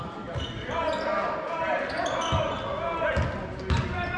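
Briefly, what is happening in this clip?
Indoor basketball game sounds: a ball bouncing on the hardwood floor as players dribble, under a steady mix of indistinct shouting and calling from players and spectators, all echoing in the large gym.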